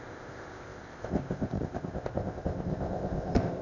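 Landing-gear wheels of an E-flite Viper 90mm EDF model jet touching down on an asphalt runway about a second in and rolling out with an uneven rattle that grows louder, with two sharp knocks near the end. The ducted fan is off for a dead-stick landing, so before touchdown only a steady airflow hiss is heard.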